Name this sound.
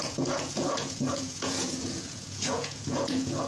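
stirring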